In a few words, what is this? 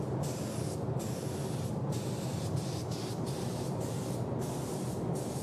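spray gun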